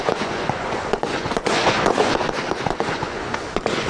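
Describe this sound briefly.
Firework display.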